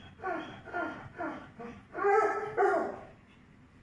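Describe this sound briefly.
A puppy crying in a run of about ten short yelping whines, each dropping in pitch.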